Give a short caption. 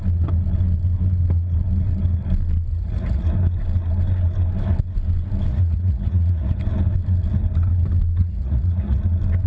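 Steady low rumble of wind buffeting and road vibration picked up by a handlebar-mounted GoPro in its housing while a bicycle is ridden along a street, with a few light knocks.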